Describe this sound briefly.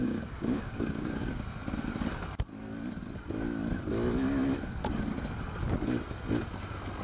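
Off-road motorcycle engines revving hard, their pitch rising and falling again and again as the bikes accelerate and back off, sometimes more than one engine at once.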